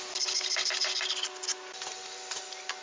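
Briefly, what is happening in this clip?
A long flat metal file rasping back and forth across a hardwood joint piece in quick repeated strokes, with short pauses between runs, over a steady hum.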